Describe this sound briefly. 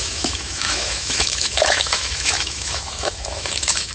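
A hand and forearm groping and squelching in wet mud and muddy water in an eel hole, with irregular wet slops, splashes and small clicks.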